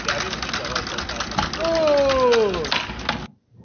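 Minotaur direct-drive legged robot running on asphalt, heard from its video clip: rapid clicks of its feet and motors, with a smooth falling whine about two seconds in. The sound cuts off abruptly about half a second before the end.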